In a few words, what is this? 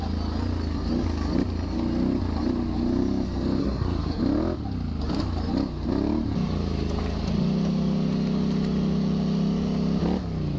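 ATV engine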